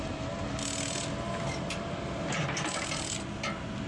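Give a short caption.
Cat 308E2 mini excavator's diesel engine running steadily with a constant hydraulic whine, with a few short knocks from the undercarriage and track.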